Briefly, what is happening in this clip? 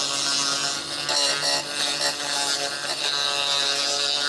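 Einhell GE-LE 18/190 cordless lawn edger running, its motor giving a steady buzz while the blade cuts through turf and soil.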